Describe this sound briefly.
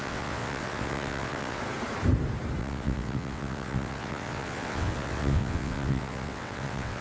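Heavy downpour, a steady hiss of rain.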